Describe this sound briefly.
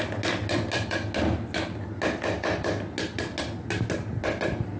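A metal spoon smacking the rind of a pomegranate section held over a bowl, knocking the seeds loose so they fall into the bowl.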